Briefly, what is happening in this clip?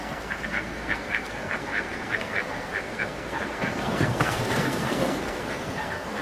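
Animal calls.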